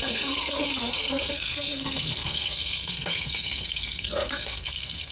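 Hot oil sizzling with a steady hiss in a kadai as fried sarputi fish are lifted out with a spatula, with two sharp clicks of the spatula against the pan past the middle.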